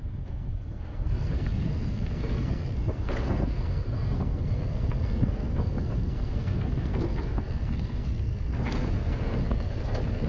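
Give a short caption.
Wind buffeting the microphone and tyre roar from a Scott Spark RC full-suspension mountain bike riding fast down a dirt trail, with occasional sharp knocks from the bike over bumps.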